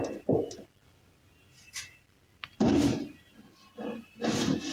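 Handling noises at a kitchen cabinet with a rolling shutter: a sharp knock at the start with a second one half a second later, another knock about three seconds in, then a rustling scrape near the end.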